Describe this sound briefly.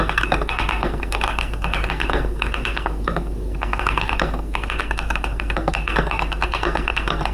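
Typing on an Ikki68 Aurora R2 65% mechanical keyboard with stock Alpaca linear switches, aluminium plate, Poron dampener kit, brass bottom weight and lubed, Holee-modded stabilizers. A fast run of keystrokes is broken now and then by short pauses.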